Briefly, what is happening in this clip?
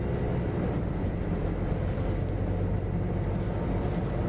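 Scania K94UB bus under way, heard from inside: its 9-litre six-cylinder Scania DC9 diesel and ZF five-speed automatic gearbox make a steady low drone.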